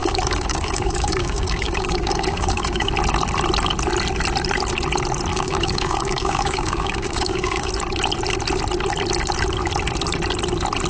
Source-Seine, France - Seine spring
The Seine river is 777,6 km long. This is here the sound of the countless streamlets which nourish the river.